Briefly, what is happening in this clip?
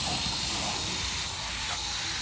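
Snow foam gun on a hose spraying foam onto a car in a steady hiss.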